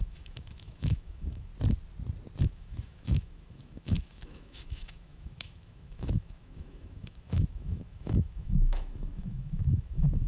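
Mesh-netted squishy stress balls squeezed and kneaded right at a microphone: irregular short squishing clicks, about one or two a second, over soft low thumps that come thicker near the end.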